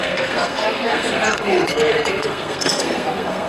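A metal spoon and a china coffee cup and saucer clinking a few times, sharpest about two and three seconds in, with voices murmuring in the background.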